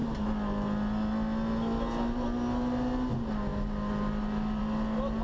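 Rally car engine heard from inside the cabin, running hard at steady high revs along a straight. Its pitch climbs slowly and drops briefly twice, just after the start and about three seconds in. Tyre and road noise sit underneath.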